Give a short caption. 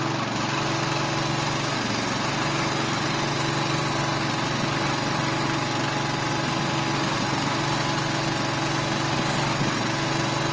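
Kohler 25 hp gas engine running steadily, driving a small 25-cubic-foot feed mixer as its drum tumbles a load of hay.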